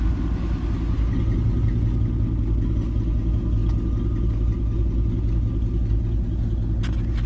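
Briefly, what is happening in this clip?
A 350 TPI small-block V8 idling steadily.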